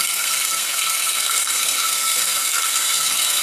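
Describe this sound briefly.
Newly installed Fluidmaster PerforMax toilet fill valve hissing steadily as water rushes in to refill the empty tank.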